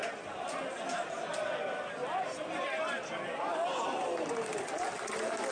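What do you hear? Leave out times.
Football crowd chanting in unison.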